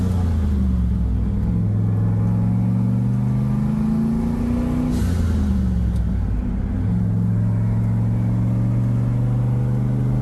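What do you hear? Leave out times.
Turbocharged LS V8 of a 1969 Camaro, heard from inside the cabin, pulling up through the gears of its six-speed manual.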